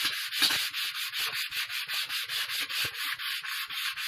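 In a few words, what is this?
sandpaper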